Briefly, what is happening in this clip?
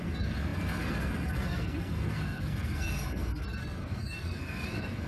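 Diesel locomotive engine running as it passes slowly.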